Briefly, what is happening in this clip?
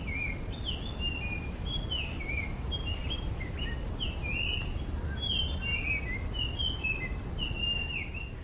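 Spotted ground thrush singing.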